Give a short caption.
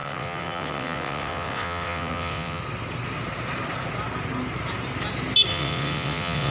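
Road traffic close by.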